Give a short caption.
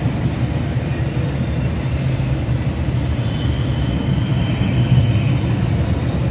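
Freight train cars, double-stack container well cars and gondolas, rolling steadily past at close range: a continuous low rumble of steel wheels on rail, with a thin, high-pitched wheel squeal running through it.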